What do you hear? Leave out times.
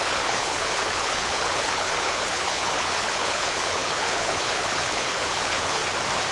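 Steady rush of a river's flowing current.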